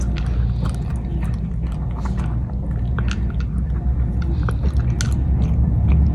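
Dog eating soft chunks of cooked dog food from a bowl: a run of irregular wet chewing and biting sounds with small clicks, over a steady low hum.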